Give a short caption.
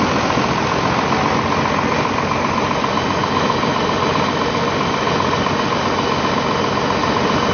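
Sawmill machinery running steadily, with an engine-like drone.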